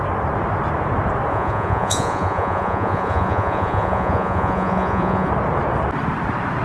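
Golf driver's metal head striking a teed ball: one sharp, ringing ping about two seconds in, over steady background noise.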